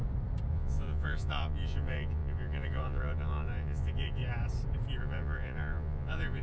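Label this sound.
car interior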